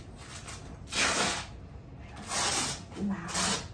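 Three hissing rips as the wrap-around vest holding a dog's Holter monitor is pulled open, the first about a second in and the last two close together.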